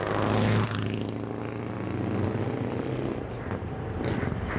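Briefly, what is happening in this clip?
Scania 4-series truck diesel engines revving hard under acceleration, loud.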